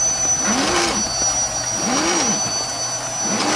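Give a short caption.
Electric air pump running with a steady high whine over rushing air, inflating an air mattress.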